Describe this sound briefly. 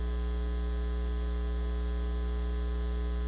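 Steady electrical mains hum: a deep, constant buzz with a ladder of higher overtones, unchanging and with nothing else heard over it.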